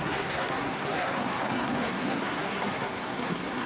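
Steady hiss of rain on pavement, with a skateboard rolling over the wet asphalt.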